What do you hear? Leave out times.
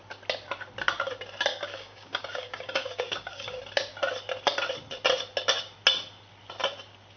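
A steel spoon stirring thick masala paste into bubbling oil-and-curd gravy in a pan, with irregular scrapes and clinks against the pan and a light sizzle underneath.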